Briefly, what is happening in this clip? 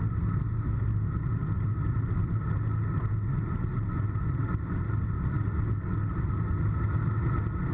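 Steady wind rush and road noise on the microphone of a handlebar-mounted action camera on a road bike moving at speed: a constant deep rumble that does not let up.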